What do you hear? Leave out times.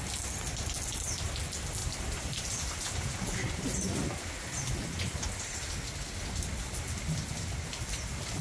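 Steady heavy rain with gusting wind rumbling on the microphone, and scattered sharp clicks throughout.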